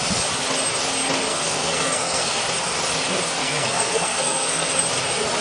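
Corded handheld power tool running steadily as it is pushed over the face of a large wooden slab to smooth it: an even rushing noise with a thin high motor whine.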